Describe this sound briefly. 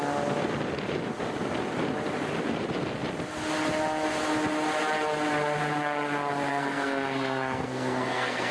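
Extra 300 aerobatic plane's six-cylinder Lycoming engine and propeller droning overhead, its pitch shifting as it manoeuvres.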